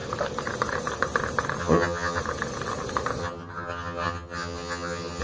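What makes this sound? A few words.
spray paint can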